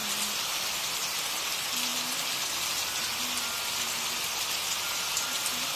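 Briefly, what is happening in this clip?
Steady rain, an even hiss of falling drops, with faint short low tones scattered underneath.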